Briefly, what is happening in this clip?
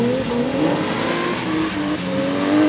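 Drift cars' engines revving and dropping again and again as the throttle is worked through the slide, the pitch swooping up and down.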